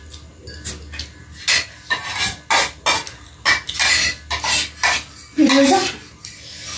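Metal spoons clinking and scraping against stainless steel plates in a string of short, sharp clinks, with a brief voice about five and a half seconds in.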